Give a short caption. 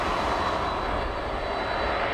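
Jet engines of a Boeing 767-300 freighter at taxi power, a steady whine and rush as the aircraft taxis onto the runway.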